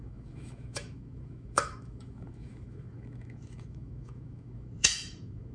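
Sharp clicks and snaps of takeout food packaging being handled, three in all, the one about five seconds in the loudest with a brief crackle after it.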